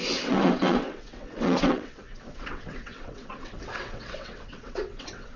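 Suzuki GSX-S750's front suspension forks being pushed down and bounced twice, each compression a short loud swishing push, followed by faint clicks and rattles. The forks are being bounced to settle the front wheel in line with them before the clamp bolts are tightened.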